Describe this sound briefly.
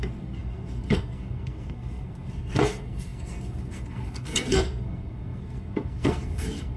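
Steady low hum of a line-spooling setup winding orange hollow-core braid onto a big-game Avet reel.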